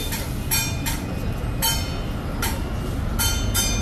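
Metal percussion from the procession band: hand cymbals crashing in uneven clusters, about three strikes a second, over a continuous low rumble.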